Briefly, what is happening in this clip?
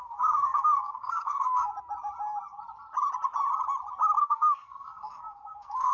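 Several zebra doves (perkutut) cooing at once, their calls overlapping into a busy, almost unbroken chorus.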